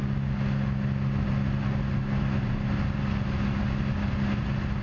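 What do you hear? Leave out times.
A vehicle engine runs with a steady drone throughout.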